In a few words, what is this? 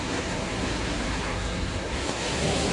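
ocean waves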